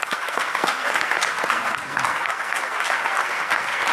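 Large seated audience applauding, many hands clapping at once in a steady, even patter after a talk has ended.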